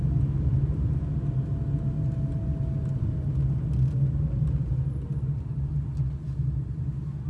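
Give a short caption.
Steady low rumble of a car's engine and tyres heard from inside the cabin as it drives slowly along a road.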